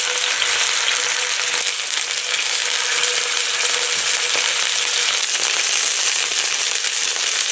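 Northern pike fillets frying in hot lard in a cast iron skillet: a steady sizzle dotted with fine crackles and pops.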